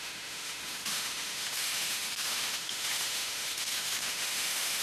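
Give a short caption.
Steady outdoor hiss.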